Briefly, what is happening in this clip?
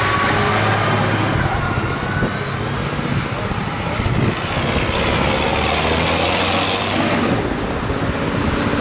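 Tractor engines running steadily.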